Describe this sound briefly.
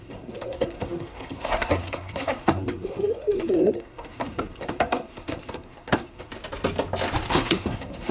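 Racing pigeons cooing.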